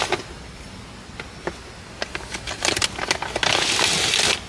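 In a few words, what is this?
plastic bag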